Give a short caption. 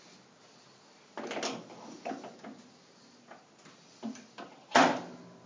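Metal parts of a lathe tailstock chuck mount clunking and scraping as they are handled and fitted onto the lathe.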